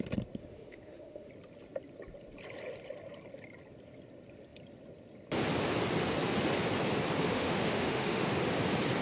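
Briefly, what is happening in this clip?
Muffled underwater sound picked up by a submerged camera, faint and hushed.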